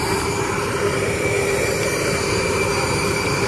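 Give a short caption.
Auxiliary power unit of a parked Airbus A319 jet airliner running.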